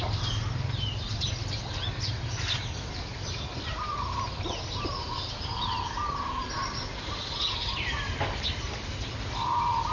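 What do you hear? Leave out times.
Chickens clucking and small birds chirping over a steady low hum.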